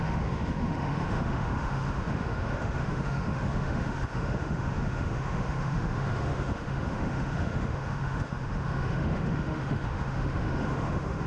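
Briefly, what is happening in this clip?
Mercury OptiMax 200 HP outboard, a two-stroke V6, running steadily at speed as the bass boat crosses open water, with wind and water rushing past.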